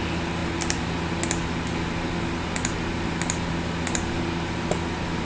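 Several faint clicks of a computer mouse, some in quick pairs, over a faint steady electrical hum.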